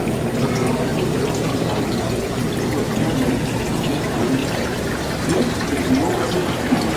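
Steady, continuous rushing noise, like running water or wind, with faint distant voices mixed in.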